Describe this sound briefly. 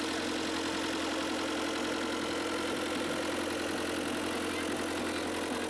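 Orange vintage farm tractor's engine running steadily at low revs as it tows a loaded trailer past at walking pace.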